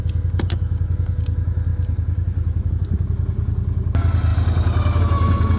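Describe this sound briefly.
Can-Am 6x6 ATV engine idling steadily.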